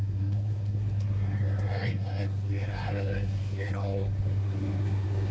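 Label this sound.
truck engine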